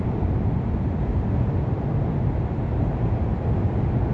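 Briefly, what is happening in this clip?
Steady low rumble of city traffic.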